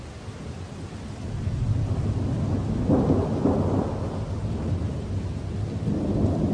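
Rolling thunder: a low rumble builds about one and a half seconds in, swells into a louder peal about two and a half seconds in, then keeps rumbling.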